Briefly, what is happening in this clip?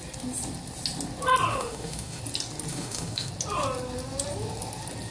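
Bolinho de chuva fritters of batter frying in hot oil in an aluminium pot: a steady sizzle with small pops and clicks.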